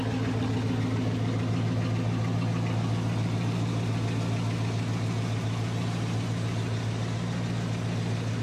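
1986 Chevy C10 pickup's engine idling steadily, a nice little exhaust rumble heard from beneath the truck.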